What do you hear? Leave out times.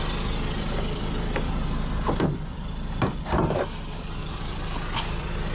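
Tow truck engine idling steadily.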